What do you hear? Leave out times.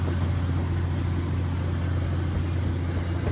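Diesel locomotive of a Metro-North Port Jervis Line commuter train running past at close range.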